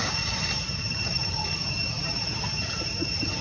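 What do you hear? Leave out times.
Steady, unbroken high-pitched insect drone over a low background rumble.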